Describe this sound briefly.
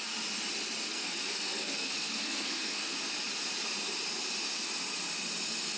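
Plasma cutting torch of a CNC H-beam cutting robot cutting steel.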